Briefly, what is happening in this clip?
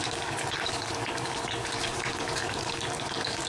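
Spring rolls frying in shallow oil in a nonstick pan: a steady sizzle with many small crackles and pops.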